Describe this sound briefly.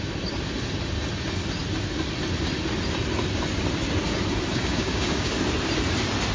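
Freight train of tank cars rolling past.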